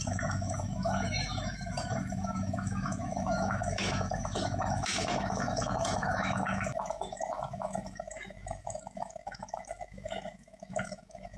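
Beef stew bubbling in an aluminium pressure cooker as a metal ladle stirs it, the ladle knocking sharply against the pot twice, about four and five seconds in. A low hum runs underneath for roughly the first half.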